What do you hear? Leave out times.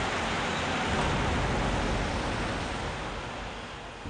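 A car driving along a road, steady engine and tyre noise that jumps abruptly at a few points.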